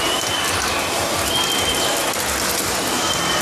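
Busy outdoor ambience: steady, loud noise. Over it, a high, thin whistle-like tone is drawn out three times, about a second each.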